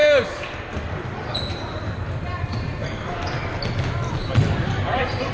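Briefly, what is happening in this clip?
Youth basketball game in a large gymnasium: a basketball bouncing on the hardwood court, short high sneaker squeaks, and players and spectators calling out, all echoing in the hall.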